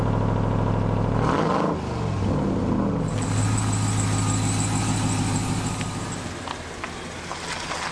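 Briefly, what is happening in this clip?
A 2001 Dodge Ram 1500's 5.9-litre Magnum V8 starts and idles, blipped up a couple of times.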